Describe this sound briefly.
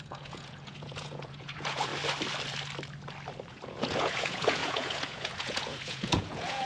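A hooked speckled trout thrashing at the surface beside the kayak as it is worked into the landing net, with water sloshing and splashing. The splashing comes in several bursts.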